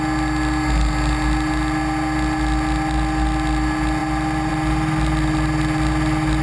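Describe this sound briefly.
T-Rex 550E electric RC helicopter heard from its onboard camera in flight: a loud, steady whine of motor and drivetrain with several tones over a rough low rumble, shifting slightly in pitch a few times.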